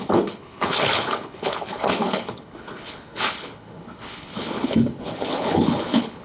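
Lightweight aluminium tent poles clinking and knocking as they are gathered up off a table, with rustling of bag material and scattered handling knocks.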